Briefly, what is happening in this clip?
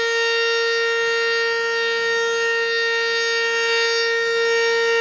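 Sentry 10V2T outdoor warning siren sounding during a test, holding a loud, steady alert tone at a constant pitch with no rise or fall.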